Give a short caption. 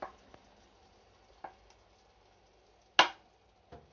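A few sharp clinks of a kitchen utensil knocking against cookware.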